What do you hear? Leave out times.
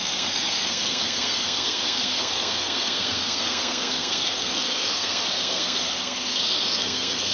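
Sonalika 750 III tractor-mounted Balkar mini combine harvester running while it cuts wheat: a steady, loud din of the tractor engine and the threshing machinery, with a low hum and a constant high hiss, without change.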